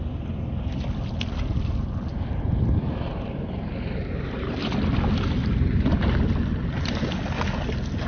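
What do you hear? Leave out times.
Steady wind noise on the microphone and water moving around a kayak, with scattered knocks.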